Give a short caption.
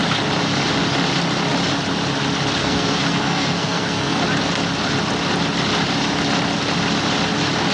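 Outboard motor of a coaching launch running steadily at an even speed, a constant low drone with no change in pitch.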